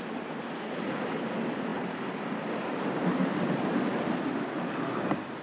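Ocean surf breaking and washing over a rocky shoreline: a steady rushing hiss that swells a little about halfway through, with a brief knock near the end.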